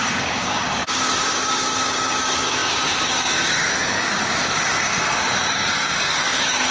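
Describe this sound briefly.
Wagner HT1000 heat gun on its highest setting, its fan and element running with a steady blowing noise as it heats window tint film to shrink it onto curved glass.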